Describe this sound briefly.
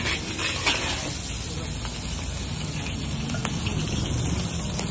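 Chopped food sizzling in a large iron wok while a steel ladle stirs and scrapes it.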